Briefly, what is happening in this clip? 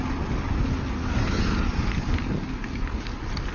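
Wind rumbling on the microphone of a bicycle moving along a highway, with the hiss of traffic on the road.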